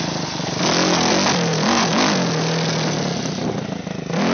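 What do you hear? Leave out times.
Sport ATV engine revving up and down as the rider pulls a wheelie.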